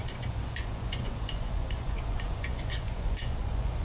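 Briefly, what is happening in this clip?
Scattered light metallic clicks and clinks of a wrench being worked on the exhaust pipe bolts at the exhaust manifold, over a low steady hum.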